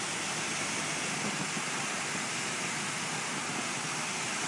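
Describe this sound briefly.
Light aircraft engine and rushing airflow running steadily, heard inside the cockpit.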